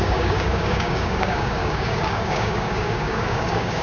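Café background: indistinct chatter from other people, a steady low rumble and scattered light clicks.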